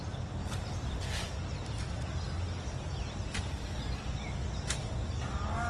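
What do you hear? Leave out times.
Outdoor rural background.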